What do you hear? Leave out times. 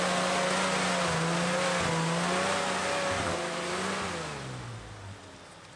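Nissan GQ Patrol engine revving hard in repeated bursts, pitch climbing and falling with each push, as the 4x4 tries to climb a muddy hill with its tyres spinning in the mud.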